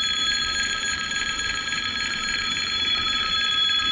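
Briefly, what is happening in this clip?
Railway level crossing warning bell ringing continuously.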